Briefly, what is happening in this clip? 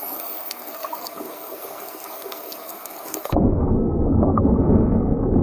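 Underwater sound: a dense chorus of dolphin whistles gliding up and down.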